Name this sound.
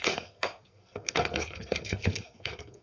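plastic packaging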